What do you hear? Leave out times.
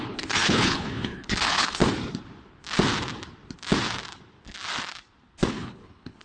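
Firework display.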